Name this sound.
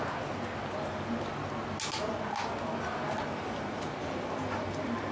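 brush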